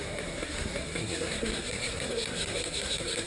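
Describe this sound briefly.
Steady low rumble on the camera's microphone.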